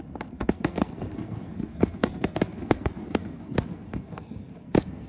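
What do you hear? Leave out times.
Aerial firework shells bursting: rapid runs of sharp cracks and pops over a low rumble.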